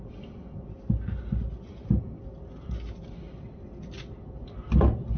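Kitchen knife cutting a wedge out of a raw onion: a few crisp slicing crackles and scattered soft knocks, with a louder knock about four and a half seconds in.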